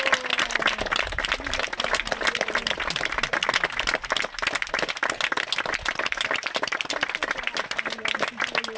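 Audience applauding: many hands clapping steadily, with a few voices faintly mixed in.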